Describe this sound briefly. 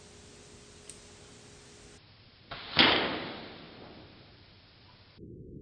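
A straw dart blown through a long pipe hitting a hanging sheet of newspaper.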